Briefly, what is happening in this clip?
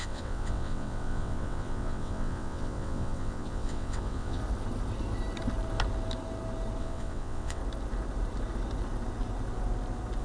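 A car driving: a steady low drone of engine and road noise, with scattered sharp clicks throughout.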